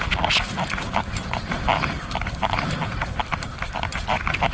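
A person running through wet marsh grass: quick, rhythmic footfalls, several a second, with the grass swishing against the legs.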